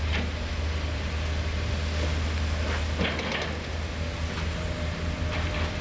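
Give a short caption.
Diesel engine of a Liebherr 924 Litronic long-reach crawler excavator running under load with a steady deep rumble while it digs and swings, with a couple of sharp knocks from the working gear.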